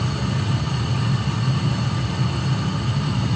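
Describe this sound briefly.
Gas furnace running with its burners lit and the blower fan on: a steady low rumble and hum of the blower, draft inducer and burner flames, with several steady whining tones above it.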